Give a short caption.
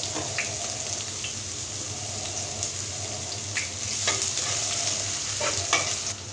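Sliced onions frying in hot oil in a frying pan, a steady sizzle.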